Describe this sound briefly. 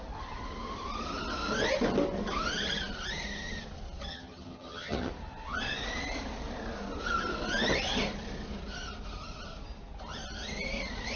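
Brushless motor and drivetrain of a Remo Hobby Dinosaurs Master 5 RC monster truck, run on a 3S battery, whining as it is driven, the pitch rising and falling again and again with the throttle. Short knocks of the truck on the ground come now and then.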